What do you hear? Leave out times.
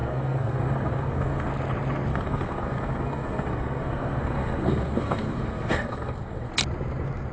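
Steady road and engine noise of a car driving, heard from inside the cabin.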